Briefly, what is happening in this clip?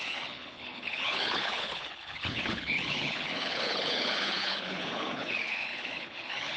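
Traxxas X-Maxx electric RC monster truck: its brushless motor and drivetrain whine up and down in pitch as it is repeatedly throttled and let off. Tyres rush on asphalt, and a few sudden thuds come as it lands from ramp jumps.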